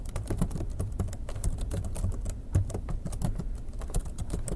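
Typing on a computer keyboard: a quick, uneven run of keystroke clicks.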